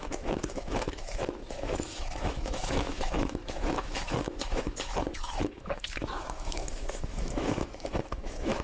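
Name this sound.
ice eating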